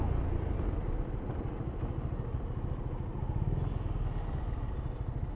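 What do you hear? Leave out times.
KTM 390 Adventure's single-cylinder engine running under way, with wind rushing over the helmet camera.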